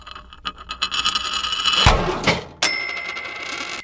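Intro sound logo for a money channel: a quickening run of short clinks that builds to a hit about one and a half seconds in, then a second sharp hit about two and a half seconds in, followed by a bright, steady bell-like tone that rings on past the end.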